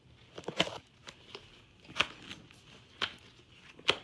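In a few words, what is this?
slime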